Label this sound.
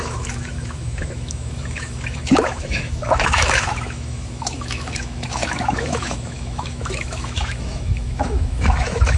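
water splashing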